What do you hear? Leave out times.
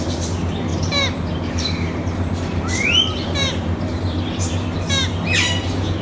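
Caged Alexandrine parakeets squawking, harsh screeching calls that rise and fall.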